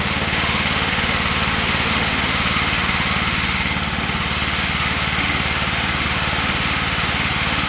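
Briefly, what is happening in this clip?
A portable band sawmill's small gas engine running at a steady speed, with a few sharp knocks.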